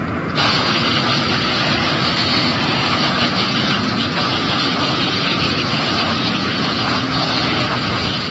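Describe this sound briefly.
Garden hose spray nozzle spraying water onto kale leaves in a crate: a steady hiss of spray on the leaves.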